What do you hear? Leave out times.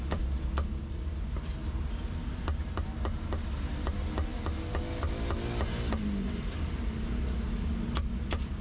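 A meat cleaver chopping barbecued pork (char siu) on a thick round wooden chopping block, with many sharp chops at an uneven pace.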